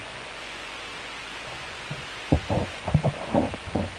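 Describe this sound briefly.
Soft, irregular low thumps and rumbles.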